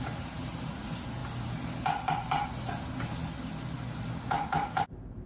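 Dry spices sizzling in hot oil in a frying pan as a spoon stirs them, with two quick sets of three sharp knocks of the spoon against the pan, about two seconds in and near the end. The sizzling stops abruptly shortly before the end.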